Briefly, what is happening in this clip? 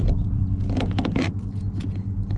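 Metal hardware clicking, clinking and scraping as a bolt is worked up through an angle-iron bracket and spacer, over a steady low hum.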